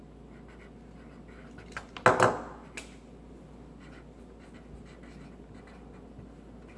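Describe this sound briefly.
Felt-tip marker scratching on paper as someone draws, in faint short strokes.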